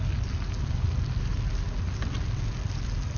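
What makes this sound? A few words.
traffic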